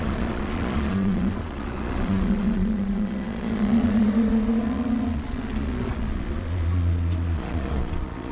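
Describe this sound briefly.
BMW E30 325i's 2.5-litre straight-six running hard under load, heard from inside the cabin.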